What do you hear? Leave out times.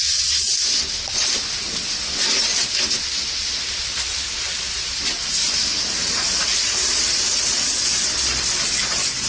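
High-pressure water jet hissing as it sprays the metal panels of a combine harvester, with several short louder bursts as the jet sweeps across the machine.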